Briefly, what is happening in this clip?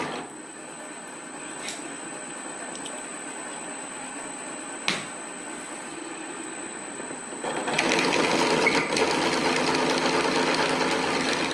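Vintage 1950s pillar drill running on a VFD.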